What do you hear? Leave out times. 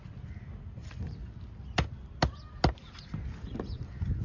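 Heavy knife chopping through baby stingray pieces on a wooden log chopping block.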